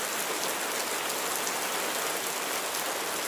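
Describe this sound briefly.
Steady spring rain falling, an even hiss of rain with single drops ticking faintly now and then.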